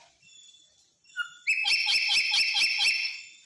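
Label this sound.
lory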